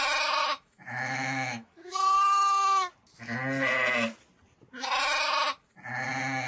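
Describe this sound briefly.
Sheep bleating over and over.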